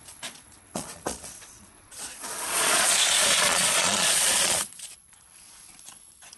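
Foil-covered metal baking tray pushed into a wood-fired brick oven and scraped across the oven floor: a few light knocks first, then a grating slide of about two seconds that stops suddenly.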